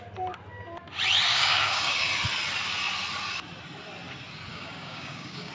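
Toy quadcopter's motors and propellers spinning up about half a second in with a quickly rising whine, running loud for a couple of seconds, then dropping abruptly to a quieter steady buzz.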